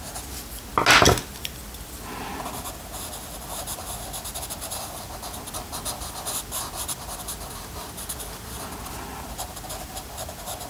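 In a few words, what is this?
colored pencil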